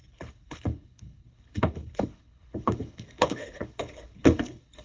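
Irregular knocks and taps from a thick Garmin Livescope transducer cable being handled, its cable and connector bumping against the tabletop and kit, with the loudest knock near the end.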